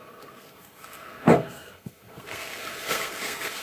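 A tin of grease set down on a wooden workbench with one sharp knock, then a cloth rag rubbing and wiping grease off a rotary hammer's gear housing, a rough rustling that grows louder near the end.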